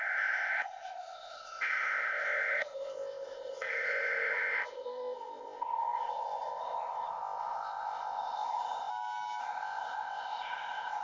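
Emergency Alert System tones: three one-second bursts of SAME header data about a second apart, then, about five and a half seconds in, the steady two-tone EAS attention signal. Beneath them a siren slowly rises and falls.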